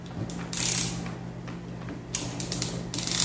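Hand ratchet with a socket clicking in two spells, a short one about half a second in and a longer one in the second half, as a pressure gauge is snugged lightly into a PCP air rifle's valve.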